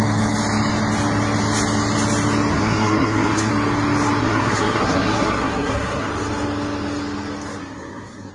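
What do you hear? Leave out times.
A vehicle engine running steadily at low speed, a constant low drone.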